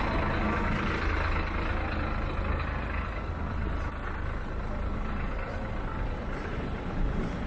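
Street ambience dominated by a steady low rumble of road traffic, with a brief louder bump about six and a half seconds in.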